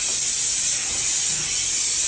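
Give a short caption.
Aerosol spray can of bathtub paint spraying continuously, a steady hiss.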